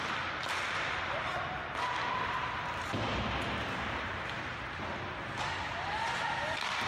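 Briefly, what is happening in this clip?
Ice hockey play: sticks and puck clacking on the ice and against the boards, a string of sharp impacts over a steady noise bed.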